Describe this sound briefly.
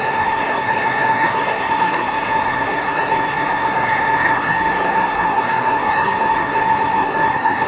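High-speed electric train (China Railway CRH) standing at a platform, its electrical equipment giving a steady multi-pitched whine over a broad rushing hum. The pitch creeps slightly upward.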